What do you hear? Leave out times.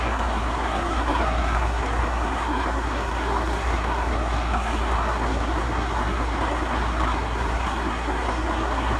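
Caterpillar D8 crawler engine running steadily at a constant speed.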